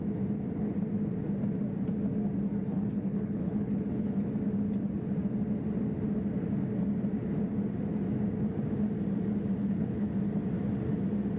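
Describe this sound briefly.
Boeing 787-9 cabin noise in cruise, heard at a window seat: a steady rush of air and engine drone with a constant low hum.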